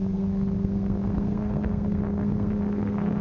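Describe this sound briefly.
Home-built Mavic-clone quadcopter's motors and propellers humming at a steady, constant pitch, heard from the drone's own onboard camera.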